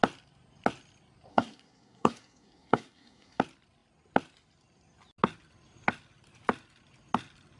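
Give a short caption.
Rhythmic chopping.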